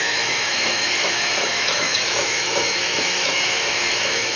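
Electric hand mixer running steadily, its beaters whirring through egg-rich cake batter in a stainless steel bowl.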